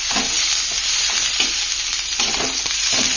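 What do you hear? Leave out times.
Moringa (drumstick) leaves sizzling in hot oil in a metal kadai while being sautéed with a metal spatula. The spatula scrapes and knocks against the pan in repeated strokes over a steady hiss of frying.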